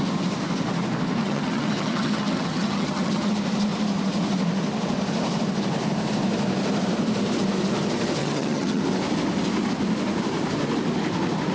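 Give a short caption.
Heavy freight train of hopper wagons hauled by steam locomotives working hard under load: a steady, loud noise of the locomotives' exhaust with the wagons rolling and clattering over the rails.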